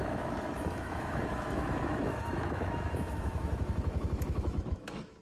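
A vehicle engine running, its low throb pulsing more strongly toward the end, then cutting off suddenly about four and a half seconds in.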